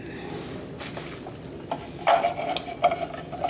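Light clicks and knocks of hard 3D-printed model parts being handled. The loudest knock comes about two seconds in, followed by a few smaller clicks.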